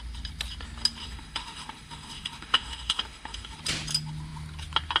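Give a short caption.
Light metal clicks and clinks, scattered and irregular, as a metal rocker box base plate is handled and seated on a Harley Twin Cam cylinder head, over a low steady hum.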